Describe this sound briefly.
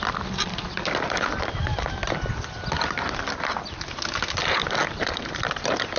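Seafood stew boiling in a wide cast-iron cauldron-lid pan: irregular pops and clicks of bubbling broth around clam and conch shells, with bursts of hiss.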